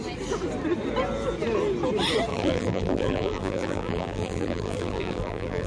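Chatter of many people talking at once at crowded café terrace tables and among passers-by, with no single voice standing out. A brief, sharper, higher sound rises above the babble a little over one and a half seconds in.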